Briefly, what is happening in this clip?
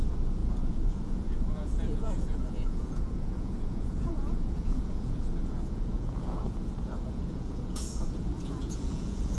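Low rumble of a city bus driving, heard from inside.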